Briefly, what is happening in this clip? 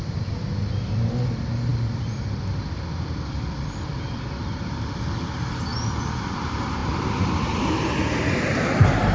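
Road traffic going by.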